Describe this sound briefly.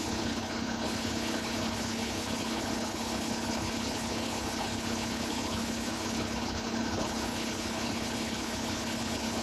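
Shop air compressor running with a steady, unchanging hum while a tire is inflated through an air chuck.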